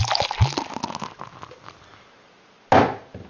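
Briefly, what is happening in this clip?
Beer poured into a glass, a fizzing, splashing hiss with a few low knocks.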